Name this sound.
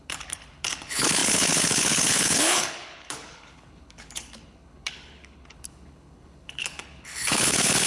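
impact wrench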